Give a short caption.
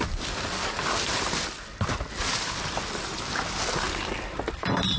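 Rummaging through trash in a metal dumpster: plastic garbage bags rustling and crinkling, with irregular clinks and knocks of bottles, cans and other rubbish being shifted about.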